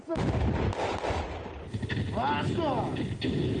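A simulated battlefield blast from a training explosive charge goes off about a third of a second in, with a deep rumble that lasts about a second and a half. A couple of sharp cracks come right after it.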